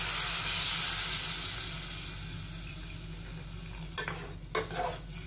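Water poured into a hot pot of frying dry-fish curry masala, sizzling loudly at first and dying down over a few seconds as it is stirred with a spoon. A few clinks of the spoon against the metal pot near the end.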